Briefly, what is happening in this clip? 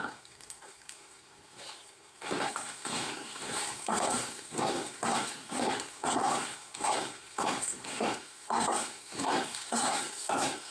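A steel spatula scrapes and stirs toor dal, dried red chillies and coriander seeds around an aluminium kadai as they are dry-sautéed in a little oil.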